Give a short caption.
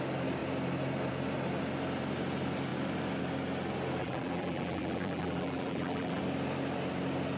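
Propeller engine of a two-seat Pitts aerobatic biplane running steadily in cruise, with propeller and air rush, heard from inside the cockpit. The drone holds an even pitch and level throughout.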